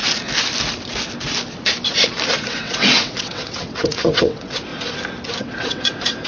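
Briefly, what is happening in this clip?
A stiff paintbrush scratching and scuffing in irregular strokes over a rough plaster rock casting as brown paint is dry-brushed on.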